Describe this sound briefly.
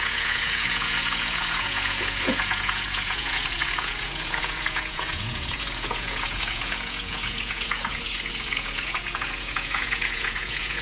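Hot oil sizzling and spattering in a small frying pan on a portable gas canister stove, with scrapes and ticks of a metal spatula as fried fish is lifted out.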